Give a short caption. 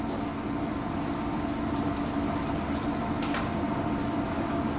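Steady hum of running kitchen machinery: a constant drone with a low tone and a fainter higher tone above it, with a few faint clicks and rustles as pastry sheets are handled.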